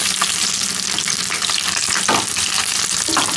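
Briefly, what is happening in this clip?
Pieces of coated fish deep-frying in oil in a pan.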